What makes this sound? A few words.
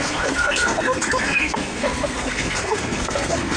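chicken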